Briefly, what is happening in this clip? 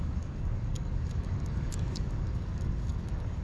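Kittens eating minced wet food and dry kibble from a foam tray, with small scattered chewing clicks, over a steady low rumble.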